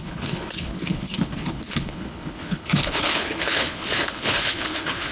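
A quick run of small sharp plastic clicks as the Texas Instruments Datamath II's circuit board and case are handled and fitted together, then a paper towel rustling as it wipes the calculator's plastic case.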